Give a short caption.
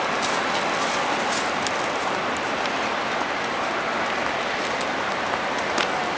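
Steady, even hiss of outdoor city street noise, with a few faint clicks scattered through it.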